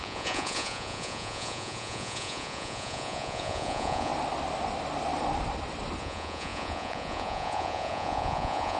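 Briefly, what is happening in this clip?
Hurricane wind and driving rain making a steady roar of noise that swells with the gusts, with wind buffeting the microphone.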